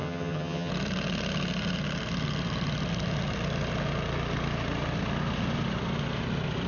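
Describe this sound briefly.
Ventrac compact tractor's engine running steadily as the machine drives, a continuous low drone with road and wind hiss above it.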